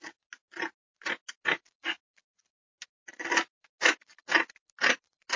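Scissors cutting through a folded sheet of brown pattern paper, a run of crisp snips about two a second with a short pause near the middle.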